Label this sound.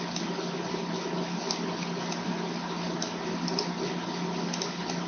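computer keyboard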